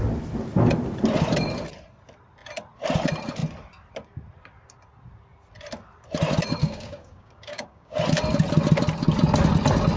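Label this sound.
stationary engine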